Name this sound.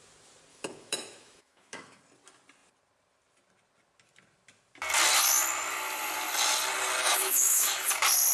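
drill press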